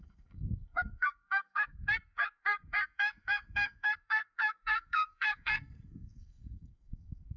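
A run of about eighteen hen turkey yelps, evenly spaced at roughly three and a half a second and lasting about five seconds, blown on a turkey hunter's mouth call. There is low rustling before and after the calls.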